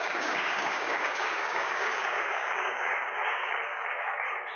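Audience applauding at the end of a talk: a dense, steady clapping that dies away near the end.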